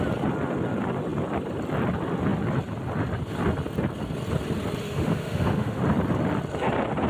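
Riding noise on a very bumpy road: steady wind and road rumble on the microphone, broken by frequent short jolts and rattles.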